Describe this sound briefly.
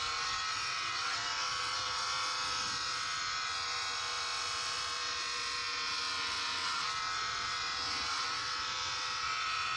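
Electric hair clippers running steadily while cutting a boy's short hair, their pitch wavering slightly.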